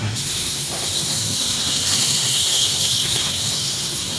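Garden hose spray nozzle spraying water onto a plucked chicken carcass to rinse it: a steady hiss that starts about half a second in.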